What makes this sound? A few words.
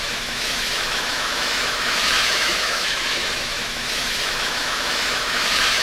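hair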